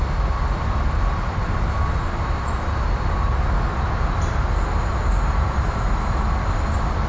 North Mississippi Regional Park - Mississippi RIver Water Treatment Plant North Minneapolis